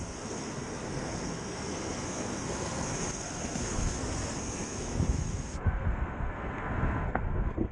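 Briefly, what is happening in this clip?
Whitewater rapids rushing around a kayak, heard close up from on the boat as a steady loud rush of water.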